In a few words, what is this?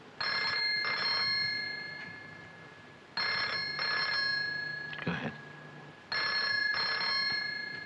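telephone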